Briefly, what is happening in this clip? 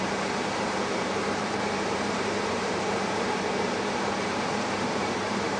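Variable-speed blower running steadily at full speed: an even rushing of air with a steady low hum.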